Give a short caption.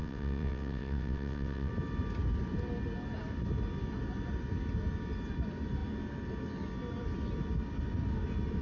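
Airbus A350 airliner cabin noise during taxi: a steady low rumble with faint, constant high engine whine tones.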